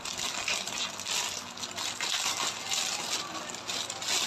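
Plastic bags crinkling and rustling as clothes packed in them are handled, with one sharper crackle about halfway through.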